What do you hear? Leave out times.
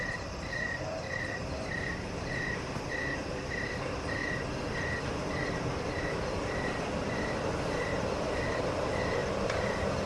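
Night-time outdoor ambience.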